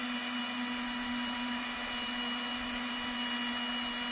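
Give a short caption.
Panasonic mixer grinder's motor starting and running steadily as it blends a protein shake with water and ice cubes in its steel jar.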